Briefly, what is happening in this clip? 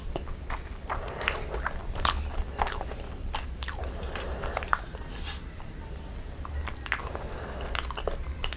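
Close-miked chewing of a mouthful of Indian sweets.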